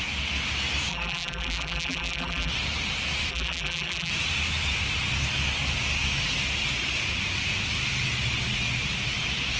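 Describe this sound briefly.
A large flock circling overhead, its many calls blending into a dense, steady chatter, over a low rumble.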